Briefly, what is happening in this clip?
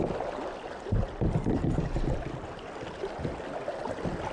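Fast-running stream water rushing beside a kayak, with a few sharp splashes and knocks as a large Alabama bass thrashes in the water at the side of the hull.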